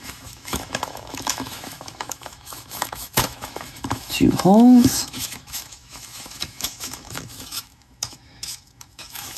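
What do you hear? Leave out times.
Paper rustling and crinkling as journal pages and signatures are handled.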